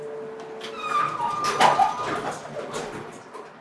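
The last chord of a nylon-string classical guitar rings and fades, then from about a second in the elevator's doors slide shut with squeaking and clattering, the sound dying away near the end.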